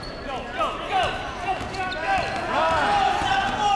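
Basketball dribbled on a gym floor and sneakers squeaking in many short chirps as players run a fast break, with spectators' voices calling out, loudest near the end.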